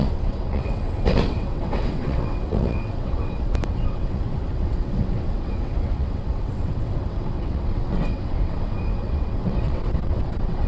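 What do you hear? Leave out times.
Running noise inside an SAT721-series electric multiple unit: a steady, loud low rumble of wheels on rail with a faint steady hum, broken now and then by sharp clicks from the track.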